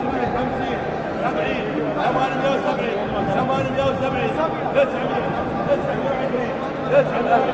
Sharjah - United Arab Emirates - Fish Auction
Every day at 5pm, the fish merchants display their catches in a circular space in the entrance of Souq Al Jubail. This recording is walking amongst the merchants as they shouted out their prices.